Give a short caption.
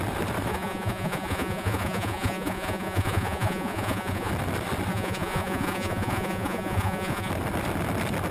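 Turbine-powered unlimited hydroplane running at racing speed, heard from an onboard camera: a loud, steady rush of engine noise, wind buffeting the microphone and hissing spray, with no change in pitch.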